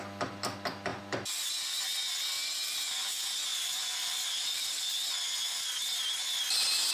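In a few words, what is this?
hammer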